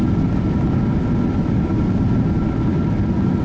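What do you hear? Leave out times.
Steady cabin noise inside a Boeing 777-200ER climbing out after takeoff, heard from a window seat behind the wing: a loud, even low rumble of airflow and its Rolls-Royce Trent engines, with two faint steady whining tones above it.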